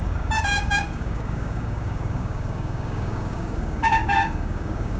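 A motorcycle riding in city traffic, its engine and road noise steady underneath, while a vehicle horn toots in short quick beeps twice: about half a second in and again about four seconds in.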